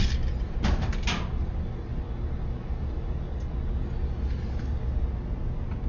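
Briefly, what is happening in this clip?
Metal clanks and clicks of an HVAC unit's access panel and tools being handled while the unit is closed up.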